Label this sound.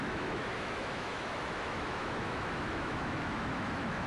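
model rocket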